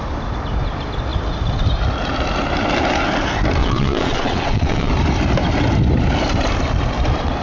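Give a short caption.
Radio-controlled short-course truck driving over gravel, its motor rising and falling in pitch with the throttle, under a loud, steady rushing noise.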